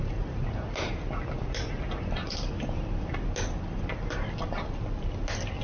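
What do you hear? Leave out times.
A small dog gnawing a hard chew stick.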